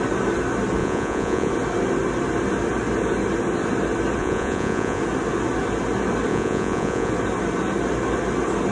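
Steady, loud rush of air from the blower that drives a soft-play frame's ball-suction tubes, with a faint steady hum under it.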